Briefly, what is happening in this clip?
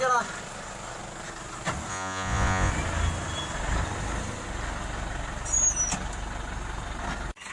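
A heavy diesel engine running at low speed.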